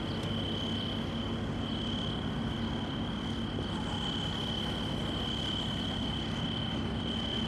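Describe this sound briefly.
Vehicle and machinery engines running at a road works site.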